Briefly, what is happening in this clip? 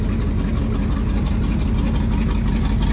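A car engine idling steadily close by: a loud, even, low exhaust note.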